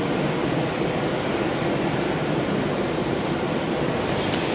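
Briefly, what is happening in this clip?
Loud, steady drone of large 450 HP electric water-supply pumps running, a constant hum under an even rushing noise.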